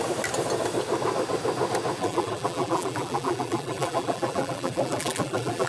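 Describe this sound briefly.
QJ 2-10-2 steam locomotive chuffing with fast, even exhaust beats.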